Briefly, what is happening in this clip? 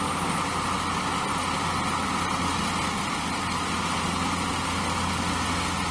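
Rice combine harvester running steadily while it cuts and threshes.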